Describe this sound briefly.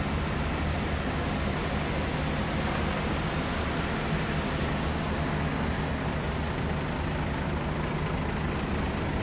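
Heavy diesel engine of a truck-mounted crane running steadily, a low hum under a broad rushing noise.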